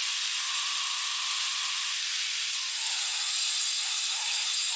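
Electric saw cutting along a laminate flooring plank to trim off its tongue: a steady high whine with hiss that runs without a break.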